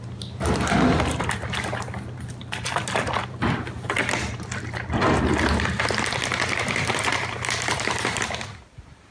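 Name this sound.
plastic bag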